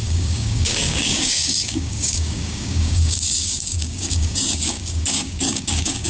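Granular burst charge for a 3-inch firework shell poured from a paper hemisphere into a tissue-lined shell half packed with stars. The grains pour in several short hissing runs, with small clicks and paper rustling.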